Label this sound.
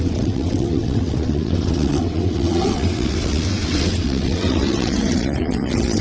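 race car engine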